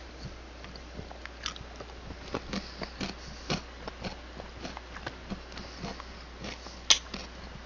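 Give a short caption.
A person chewing a mouthful of spicy chicken with jalapeño and pineapple: irregular soft crunches and wet mouth clicks.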